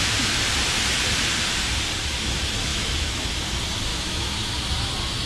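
Wind rushing over the microphone of a camera riding on a moving amusement ride: a steady, loud hiss with a low rumble underneath, easing a little about one and a half seconds in.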